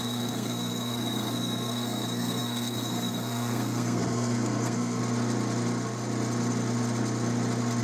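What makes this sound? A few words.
lathe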